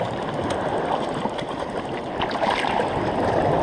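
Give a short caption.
Sea water lapping and sloshing around a wading angler, swelling now and then, with scattered short clicks and small splashes.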